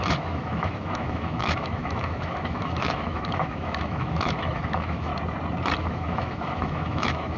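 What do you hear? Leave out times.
Dishwasher wash cycle heard from inside the tub: a steady rush of spraying water.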